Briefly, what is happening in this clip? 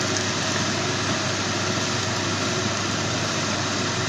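Cabbage and smoked ribs sizzling steadily in a frying pan.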